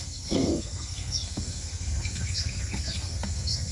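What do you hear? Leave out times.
Farm animal sounds.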